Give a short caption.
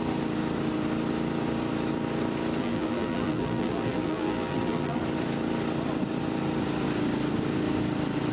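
A Hydrodyne ski boat's V8 engine running steadily under way.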